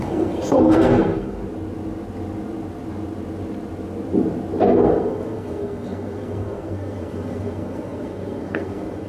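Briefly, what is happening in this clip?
KONE hydraulic passenger elevator riding down.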